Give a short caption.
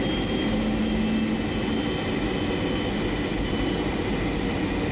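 Inside the cabin of a Boeing 757-300 taxiing.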